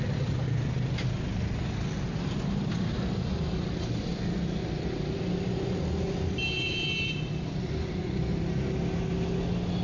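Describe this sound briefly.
Busy street traffic: motorcycle and car engines running close by in a steady dense rumble.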